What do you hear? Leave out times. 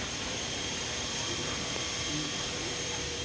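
Steady machinery hum and hiss with faint constant high whines, from a powered-up Hurco VMX-42 vertical machining center.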